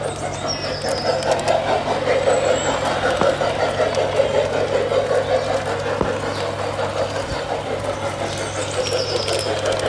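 LGB garden-scale model steam locomotives running along the track, a steady rolling sound that pulses a few times a second, with a few short high chirps now and then and one sharp click about six seconds in.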